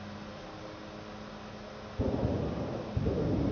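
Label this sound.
explosion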